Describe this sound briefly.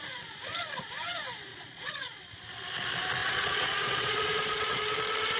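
Corded electric drill with a paddle mixer stirring cement-based waterproofing slurry in a metal bucket.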